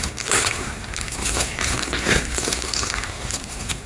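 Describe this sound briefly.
Hands kneading and squeezing a large lump of slime, its trapped air popping in irregular crackles and clicks.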